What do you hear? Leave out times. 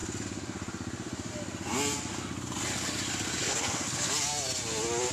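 Quad (ATV) engines revving up and dropping back again and again as the quads ride the trail, the pitch wavering up and down throughout.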